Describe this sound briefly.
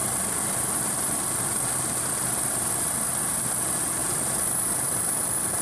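Steady engine and rotor noise of a Coast Guard MH-65 Dolphin helicopter heard from on board, with a constant high-pitched turbine whine above it. The tone shifts a few times.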